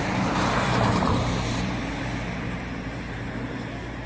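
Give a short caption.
Road traffic on a wet road.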